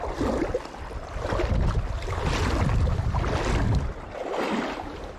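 Water sloshing and swishing around legs wading through a shallow river, in surges about a second apart, with wind rumbling on the microphone.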